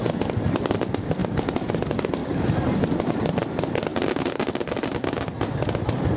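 A loud, unbroken fireworks barrage: many aerial shells burst in rapid, overlapping succession, with booms and continuous crackling and no pause between them.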